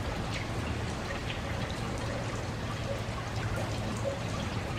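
Steady rain, scattered drops pattering on wet pavement, with rainwater trickling out of a downspout onto the ground. A faint low steady hum lies underneath.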